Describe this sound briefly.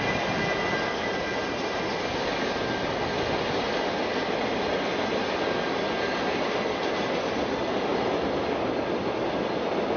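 A long container freight train hauled by a JR Freight EF210 electric locomotive passing at speed.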